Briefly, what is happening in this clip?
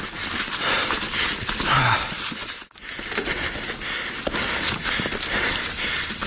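Specialized Stumpjumper Evo Alloy mountain bike ridden fast downhill over rocks, roots and leaves. Tyres on the dirt, with constant rattling and knocking from the bike and wind noise on the microphone.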